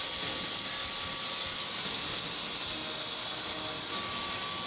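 Medical helicopter's engine and rotor running, a steady rushing noise with a thin high whine. About four seconds in, the sound shifts to the helicopter heard from inside its cabin.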